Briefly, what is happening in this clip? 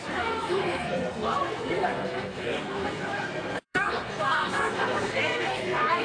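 Many people talking at once in a crowded room, a steady din of overlapping conversation.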